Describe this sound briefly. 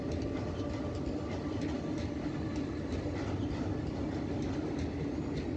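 Passenger train coaches rumbling steadily across a steel girder bridge, wheels clicking over the rail joints.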